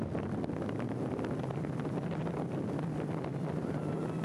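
Loud, steady wind rush buffeting the microphone of a camera mounted on a hang glider in flight, as air streams past at gliding speed.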